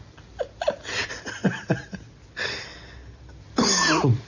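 A man laughing in short breathy bursts and coughing, with the loudest, harshest burst near the end sliding down in pitch.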